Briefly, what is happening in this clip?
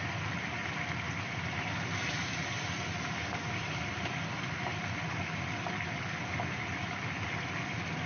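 Chicken simmering in sweet soy sauce in a wok over a gas burner: a steady hiss and low rumble, with a few light knocks of a wooden spatula stirring.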